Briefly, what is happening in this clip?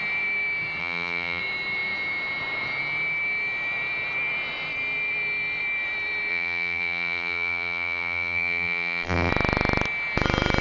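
Steady high-pitched whine of a jet turbine.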